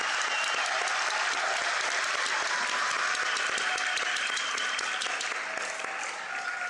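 Large arena crowd applauding steadily, dying down near the end.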